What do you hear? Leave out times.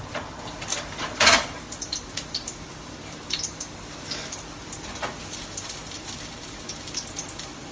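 Meatballs browning in olive oil in a frying pan: a low sizzle with scattered sharp pops of spitting oil, a few louder ones along the way.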